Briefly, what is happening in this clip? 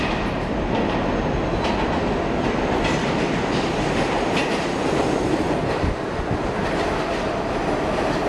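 R42 New York City subway train entering a station and braking to a stop: a loud, steady rumble of steel wheels on rail with clacks over the rail joints.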